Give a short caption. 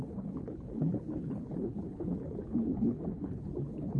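Muffled underwater bubbling and gurgling as a box eel trap is weighted down with rocks on the reef.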